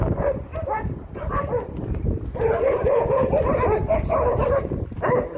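Several dogs barking behind a fence, many barks and yips overlapping, with a few louder single barks near the end. The dogs are going berserk at a walker passing by, barking to guard their ground.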